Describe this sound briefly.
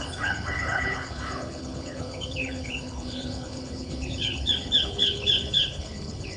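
Birds calling in the morning.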